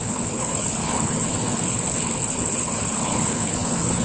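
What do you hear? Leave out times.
Steady, high-pitched chirring of crickets in an outdoor ambience, with a faint low hum beneath.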